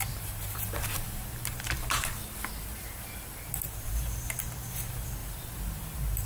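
Scattered, irregular clicks of a computer mouse and keyboard, spaced unevenly over several seconds, above a faint steady low hum.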